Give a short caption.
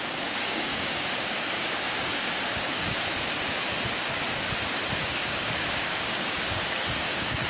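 The Seven Sisters waterfalls: many streams of water pouring down a steep rock face close by, making a steady, even rushing.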